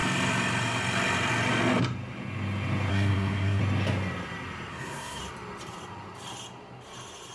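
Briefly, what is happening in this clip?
Wood lathe spinning a wooden bracelet blank while its inside is scraped and sanded: a steady hissing rasp over the lathe's low hum.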